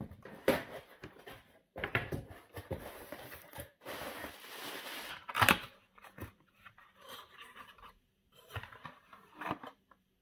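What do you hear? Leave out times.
A cardboard shipping box being opened by hand: its flaps scrape and the packaging rustles in irregular bursts.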